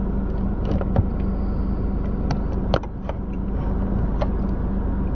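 Steady low hum inside a car, with a constant droning tone, broken by scattered clicks and knocks as a camera is handled and set up on the passenger side. The sharpest knock comes a little past halfway.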